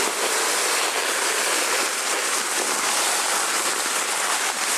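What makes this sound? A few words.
sled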